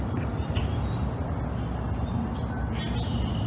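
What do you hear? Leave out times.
A flock of blackbirds calling from the treetops: short, high chirps and squeaks scattered irregularly.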